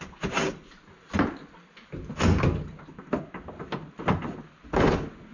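A door on a UTV's add-on glass cab being swung shut against its frame: three solid thuds, the loudest about two and a half seconds in, with lighter clicks and knocks between.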